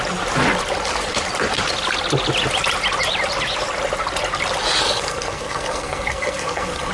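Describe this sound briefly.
Water trickling steadily in a small stone well-fountain, with scattered sharp clicks and taps.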